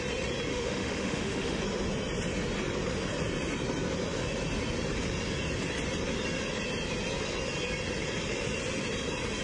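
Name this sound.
freight train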